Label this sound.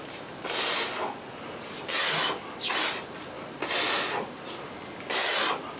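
breathing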